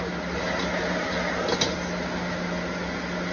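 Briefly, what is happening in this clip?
Street wok stove's gas burner and blower fan running with a steady hum.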